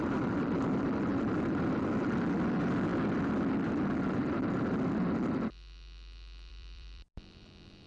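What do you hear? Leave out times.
Dense, steady rumbling noise drone of a lo-fi raw black metal intro piece.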